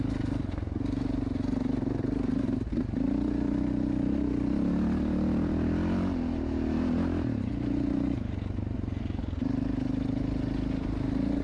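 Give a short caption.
Yamaha Raptor 700R quad's single-cylinder four-stroke engine running through a Yoshimura RS-4 exhaust while being ridden.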